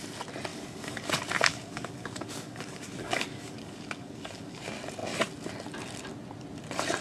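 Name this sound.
envelope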